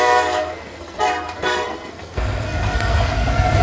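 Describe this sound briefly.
Diesel freight locomotive air horns sounding a series of chord blasts, with abrupt starts and stops as several clips are cut together; in one blast the pitch slides down as the locomotive passes. A low engine rumble sits under several of the blasts.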